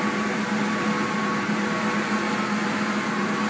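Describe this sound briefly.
Steady hum and rush of air from a paint spray booth's ventilation, with a faint whine that wavers slightly in pitch.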